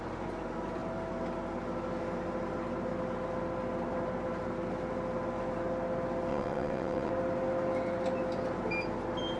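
Interior sound of a moving route bus: the engine and drivetrain give a steady hum with a whine over road noise, slowly growing louder. A few short high chirps come near the end.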